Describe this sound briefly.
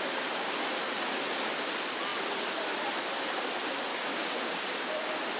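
Whitewater river rapids rushing steadily.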